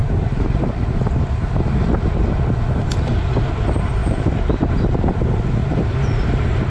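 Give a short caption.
Steady wind rushing over the microphone of a camera riding on a moving bicycle, with low road and tyre rumble from the asphalt.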